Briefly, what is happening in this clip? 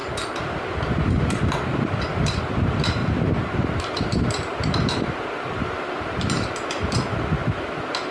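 Small hand tool clicking and clinking on the hub bolts of a motorcycle rear wheel as they are tightened, with irregular dull knocks from handling the wheel hub, over a steady background hum.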